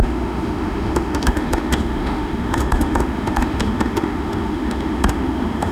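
Typing on a computer keyboard: irregular single keystrokes, with two louder clacks right at the start.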